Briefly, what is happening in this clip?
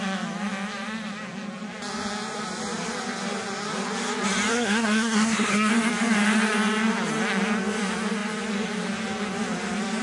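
Several 85cc two-stroke motocross bikes racing past, engines revving up and down through the gears.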